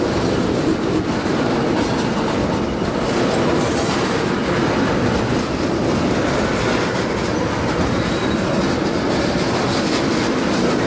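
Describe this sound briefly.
Train's railcars rolling steadily past, a continuous rumble with the clickety-clack of steel wheels over the rail joints and some wheel squeal.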